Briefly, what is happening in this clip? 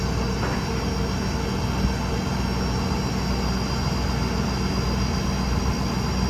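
Ford F-550's 6.7-litre Power Stroke diesel running steadily while it drives the Stellar 5521 service crane's hydraulics as the boom is worked.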